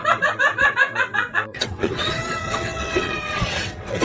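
A person laughing in quick, evenly repeated bursts, about six a second, then a long drawn-out high call lasting about two seconds. Right at the end a kitten starts meowing.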